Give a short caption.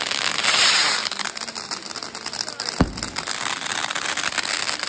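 Massed fireworks going off together: a dense, continuous crackle and hiss.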